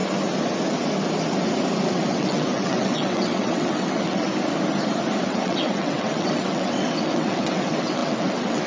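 Parked coach bus idling with a steady, even engine hum. A few faint short high chirps come over it.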